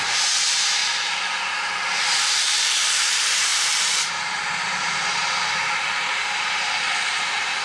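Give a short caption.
Steam locomotive blowing off steam: a steady hiss.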